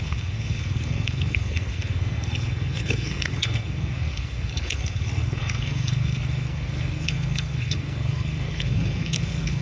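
A person chewing and smacking lips while eating tilapia with his fingers, with scattered sharp wet clicks over a low steady hum.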